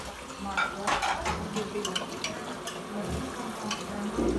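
Tap water running into a stainless steel sink during washing-up, with a few sharp clinks of dishes and utensils.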